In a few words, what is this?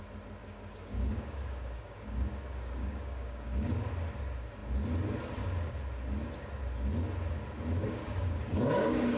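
car exhaust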